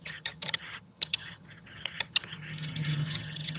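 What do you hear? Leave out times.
Steel plane iron held in a roller honing guide being rubbed on fine abrasive paper on glass.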